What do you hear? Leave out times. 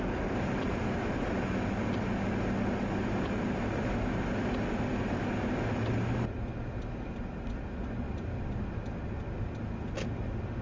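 Steady road and engine noise heard inside a car driving on a snow-covered highway.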